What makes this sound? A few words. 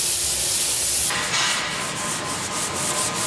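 spray gun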